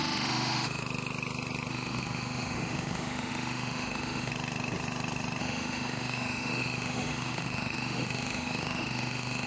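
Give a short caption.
Small petrol water pump engine running steadily at a constant speed.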